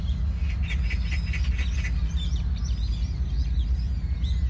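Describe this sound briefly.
Wild birds chirping and calling in many short notes.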